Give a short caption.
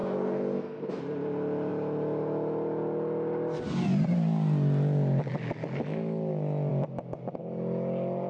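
Subaru Impreza rally car's flat-four engine driven hard, its pitch rising as it accelerates and falling again at each gear change or lift for the turns, many times over.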